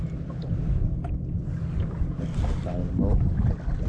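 Boat motor running steadily at slow trolling speed, a low even hum, with wind on the microphone.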